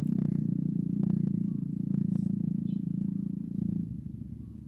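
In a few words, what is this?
vehicle engine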